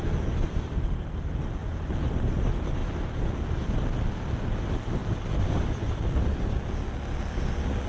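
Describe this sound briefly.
Cagiva Navigator motorcycle's V-twin engine running steadily at road speed, mixed with wind rushing over the microphone.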